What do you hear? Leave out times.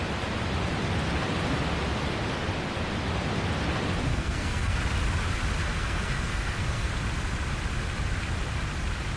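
Steady rushing of a waterfall: an even, unbroken wash of noise with a heavy low rumble underneath.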